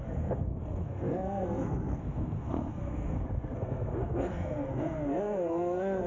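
Dirt bike engines running, their pitch rising and falling with the throttle and holding steadier near the end.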